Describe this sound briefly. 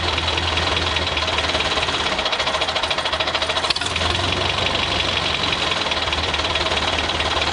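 Tractor engine sound running steadily with a fast, even chugging knock.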